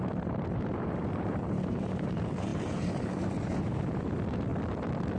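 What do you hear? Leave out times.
Vehicle engine running steadily while travelling along a road, with wind buffeting the microphone.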